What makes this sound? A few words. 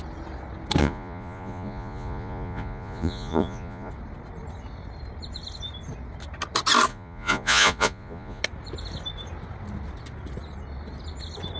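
chainsaw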